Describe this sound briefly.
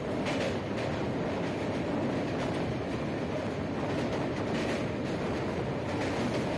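Passenger train running over a steel truss railway bridge: a loud, steady rumble of wheels on rail with irregular clicks and clacks.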